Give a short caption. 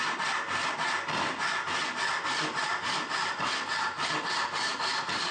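Hand saw cutting through a small block of wood, in quick, even back-and-forth strokes.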